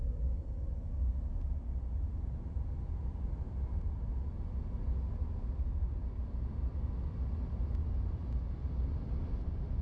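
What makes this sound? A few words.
electric car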